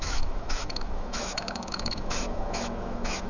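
Aerosol can of filler primer spraying in a series of short hisses, about two a second, as a coat of primer is put on the van's bodywork.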